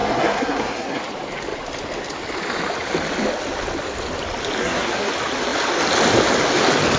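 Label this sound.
ocean waves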